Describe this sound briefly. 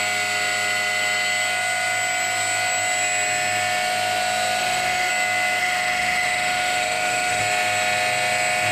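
Parkzone P-47D model plane's brushless electric motor spinning its propeller.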